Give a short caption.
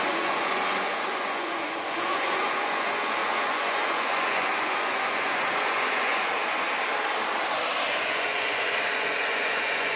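Electric diamond core drill on its stand switched on.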